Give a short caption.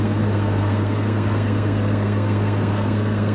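Case 850K crawler dozer's diesel engine running steadily under load as it pushes dirt.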